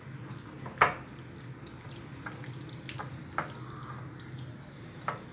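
A hand squishing chicken pieces through a wet yogurt marinade in a ceramic bowl, with a few sharp clicks of the hand knocking against the bowl, the loudest about a second in.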